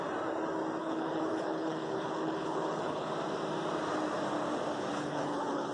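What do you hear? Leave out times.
Street traffic: motor vehicle engines running close by.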